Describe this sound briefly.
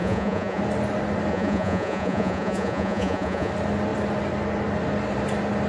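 Steady appliance hum with a constant low tone and an even hiss.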